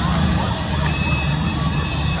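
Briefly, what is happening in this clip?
Emergency siren wailing, in short rising-and-falling sweeps, over a steady low rumble of street noise.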